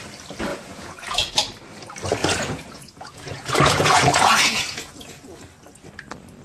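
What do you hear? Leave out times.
Water splashing and sloshing in a plastic tub as a monitor lizard thrashes with a rat in its jaws, in several irregular bursts with dripping between them.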